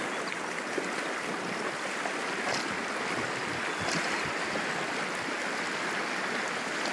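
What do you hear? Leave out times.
Steady rushing of the Firehole River's current flowing past.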